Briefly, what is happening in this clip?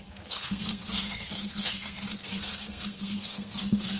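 Footsteps and rustling as someone walks through wet grass and undergrowth, an irregular patter of brushing and treading.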